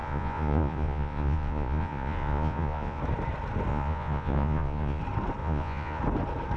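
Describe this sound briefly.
Vintage John Deere two-cylinder tractor engine running steadily while pulling a wagon, with a steady whine in the mix.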